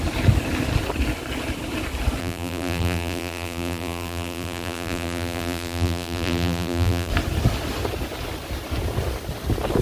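Wind buffeting the microphone in uneven low rumbles over a steady low hum of outdoor city ambience, with a few faint clicks.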